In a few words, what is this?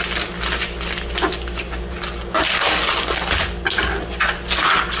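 plastic bag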